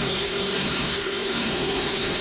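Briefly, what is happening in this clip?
Leadwell V-20iT CNC machining centre milling a brass part: steady spindle whine over cutting noise.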